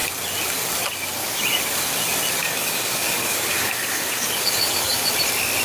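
Outdoor ambience: a steady hiss of background noise with faint bird chirps, and one sharp click about half a second in.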